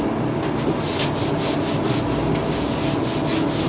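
Cloth or duster wiping handwritten marker working off a writing surface: a dry rubbing with quick back-and-forth strokes, several a second, from about half a second in.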